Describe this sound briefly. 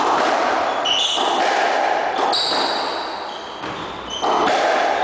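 A squash rally.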